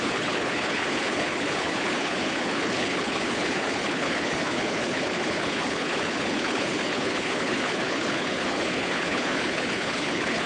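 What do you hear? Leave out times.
Mudflow of rock debris and water surging down a valley, making a steady, loud rushing noise with no separate impacts standing out.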